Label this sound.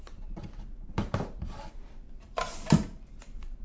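tape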